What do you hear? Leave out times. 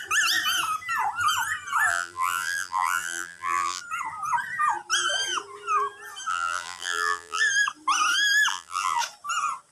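A litter of young puppies whimpering and squealing.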